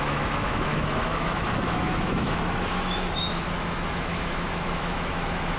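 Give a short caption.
Fire engine's diesel engine running as the truck drives, its pitch stepping up and down a few times with gear changes.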